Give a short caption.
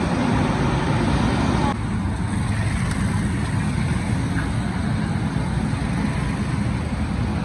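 Diesel engine of a JCB 3DX backhoe loader running steadily as it digs sludge from a river channel, with a few sharp knocks of the working machine.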